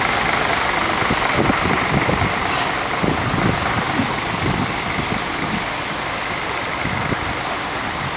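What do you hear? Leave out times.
Road traffic on a wet street.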